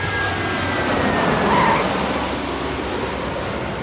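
Jet airliner engine noise, a steady rush that swells to a peak about two seconds in and then eases off, with a faint falling whine: a plane coming in to land.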